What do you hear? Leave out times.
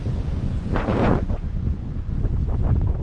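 Wind buffeting an action camera's microphone, a loud steady rumble, with waves breaking on the shore behind it.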